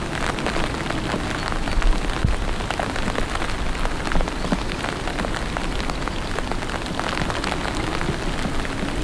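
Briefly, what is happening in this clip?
Steady rain falling on the river surface, with scattered sharp ticks of nearby drops.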